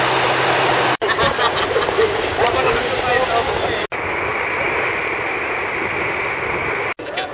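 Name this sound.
street ambience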